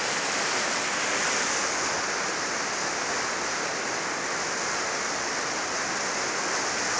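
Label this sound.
floodwater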